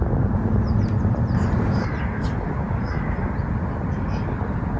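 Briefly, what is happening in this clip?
A bird calling a few times over a steady low rumble.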